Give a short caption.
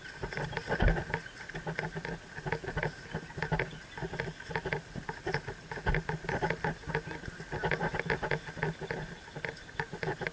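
Helmet-mounted camera knocking and rattling against a rider's helmet on a walking horse: a string of irregular clicks and taps.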